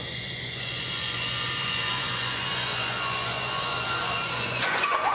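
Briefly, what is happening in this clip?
Table saw running with a steady hum.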